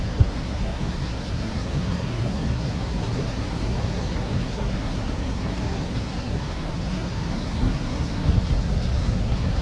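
Heavy sea surf washing over and breaking among shoreline rocks: a steady hiss of foaming water, growing a little louder in the last few seconds.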